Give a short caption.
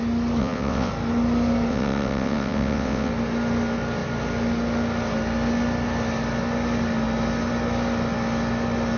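Leaf vacuum's engine and impeller fan running steadily at one constant pitch while its wide hose sucks up leaves.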